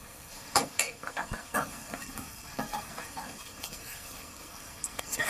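Potato rings frying in a pan of hot oil: a low sizzle with scattered sharp pops and clicks, and a quick flurry of them shortly before the end. Light clinks of a metal wire strainer against the pan mix in.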